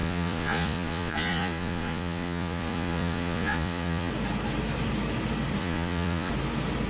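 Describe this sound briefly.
Chef's knife tapping now and then on a wooden cutting board while dicing a red bell pepper, over a steady low hum.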